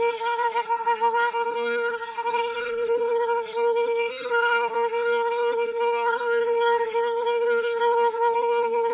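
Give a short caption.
Sentry 10V1T single-tone outdoor warning siren sounding a loud, steady tone that holds one pitch without rising or falling: the steady alert signal of a 3-minute siren test.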